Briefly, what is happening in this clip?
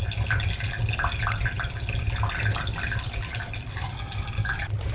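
Bath water dripping and trickling in small splashes over a steady low rumble.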